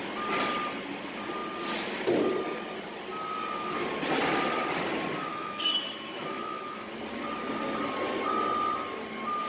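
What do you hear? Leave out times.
Heavy machinery on a garbage transfer floor: reversing alarms beep over and over, at times two alarms at slightly different pitches, above the steady noise of a garbage truck and loader running.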